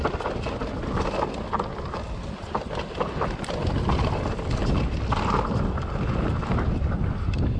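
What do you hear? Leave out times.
Wind rushing over an action camera's microphone during a mountain-bike descent.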